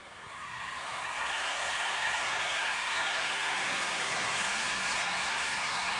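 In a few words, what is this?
train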